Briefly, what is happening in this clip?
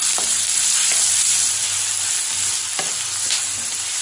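Chopped onions hitting hot oil in a nonstick wok.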